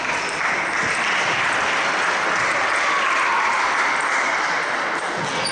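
Applause in a large sports hall, starting about half a second in and easing near the end, with a few table tennis ball clicks.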